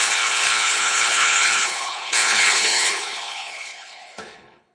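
Angle grinder with a thin cut-off wheel cutting through the tack welds of a knockout panel in a sheet-steel cabinet, with a short break about two seconds in. Near the end the grinder is let off and the wheel winds down, its whine falling in pitch, before a click.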